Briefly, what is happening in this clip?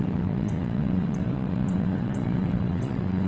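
Outdoor ambience: a steady low hum under faint background noise.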